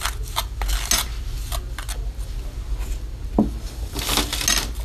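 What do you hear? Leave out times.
A butter knife scraping and spreading seed butter over an ice cream cone: a run of short, soft scrapes and clicks.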